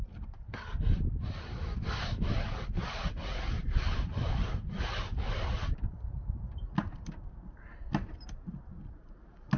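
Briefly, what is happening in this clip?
Vinyl deck membrane being rubbed down by hand with a cloth onto the glued plywood, in quick repeated strokes, to press it tight.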